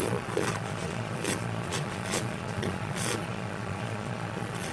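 Disposable exam gloves pulled from a wall-mounted glove box and put on: scattered light rustles and soft clicks, one a bit longer about three seconds in, over a steady low hum.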